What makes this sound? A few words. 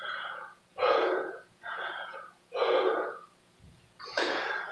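breathing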